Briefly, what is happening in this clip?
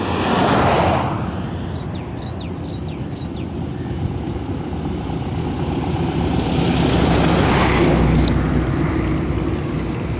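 Highway traffic: five vehicles pass close by one after another, each a swell of tyre and engine noise that rises and fades.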